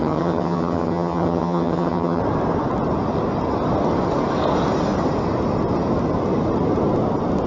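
Steady rushing noise of ocean surf and wind at the microphone, even and unbroken.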